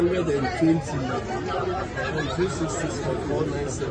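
Speech only: several people talking at once in overlapping chatter.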